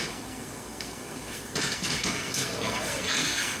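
Metal hardware clicking and scraping as bolts and backing plates are slid into the channel of an aluminium roof-rack crossbar. The first second and a half is quiet; after that come several short, sharp clinks and scrapes.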